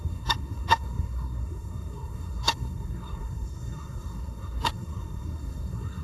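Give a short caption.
Common moorhen giving short, sharp calls, about eight in all, the first three and the last three in quick runs. A steady low rumble runs underneath, with faint small chirps between the calls.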